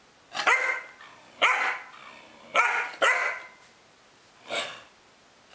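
Young black-and-tan puppy barking, about six short sharp barks at uneven intervals starting about half a second in, while crouched in a play bow.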